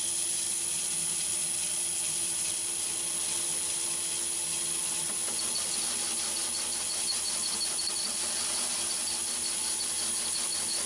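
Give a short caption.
Myford ML7 lathe running steadily while turning down the diameter of a 20mm bolt for a pulley seat, with a steady high whine.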